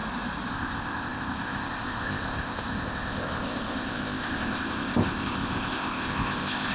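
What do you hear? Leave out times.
Steady road traffic noise with a low engine rumble that rises and falls, broken by three brief clicks.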